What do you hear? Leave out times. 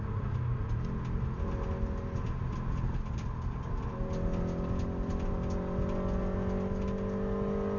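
A manual sports car's engine under hard acceleration, heard from inside the cabin. The pitch climbs through the gears.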